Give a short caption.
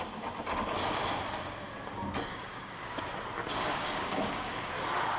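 Ice hockey game heard from the players' bench of an indoor rink: steady rink noise with a few sharp knocks.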